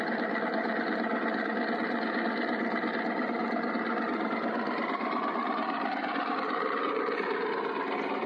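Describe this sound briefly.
A ship's diesel engine running steadily at high power under heavy load, heard from the deck near its exhaust stack. The vessel is aground, so the engine is being forced and overloaded.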